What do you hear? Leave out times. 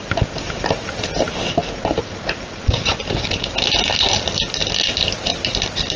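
A few faint taps.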